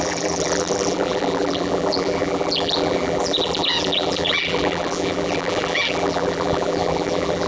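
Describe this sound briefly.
Several wild birds calling in a marsh.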